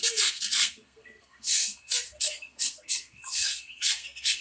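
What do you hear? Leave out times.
About a dozen short, irregular rasping strokes from hands working on a shoe being mended.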